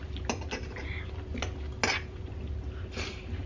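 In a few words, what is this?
cutlery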